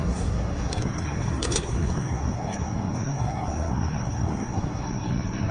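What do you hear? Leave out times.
Night outdoor ambience: a steady low rumble with a continuous high-pitched insect trill over it, and a few faint clicks. The dogs make no sound.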